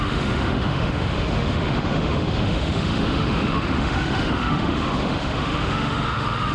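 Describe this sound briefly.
Rental racing kart's engine running at race pace, heard onboard, with tyres squealing in several short bursts through the corners.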